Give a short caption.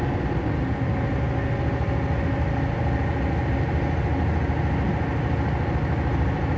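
Running sound from aboard a KiHa 261 series 5000-subseries diesel railcar: the diesel engine drones steadily under way with rail noise.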